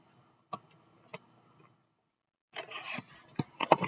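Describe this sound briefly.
Pages of a picture book being turned and handled.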